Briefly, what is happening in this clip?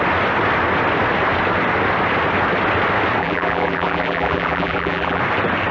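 Studio audience applauding steadily, heard on an old radio broadcast recording.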